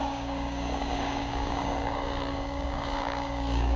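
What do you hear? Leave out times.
Goblin 700 radio-controlled helicopter in flight, with a steady hum and whir from its rotor.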